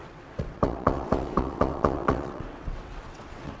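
Knuckles knocking on a door: a quick, even run of about eight knocks, about four a second, starting about half a second in and stopping a little after two seconds.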